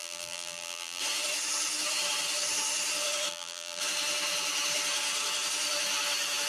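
Cordless drill running at a steady speed, drilling a hole into the car's front wing panel beside the headlight: an even motor whine that doesn't change pitch.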